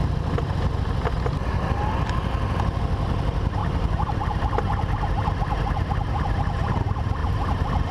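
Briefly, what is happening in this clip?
Motorcycle engine running steadily under way on a dirt road, with a constant low rumble from the onboard camera's position on the bike.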